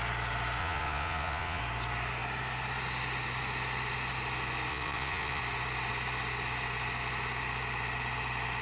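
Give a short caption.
JCB JS81 tracked excavator's diesel engine running steadily under load as the machine hauls itself up onto a lorry bed, with a high steady whine over the engine note.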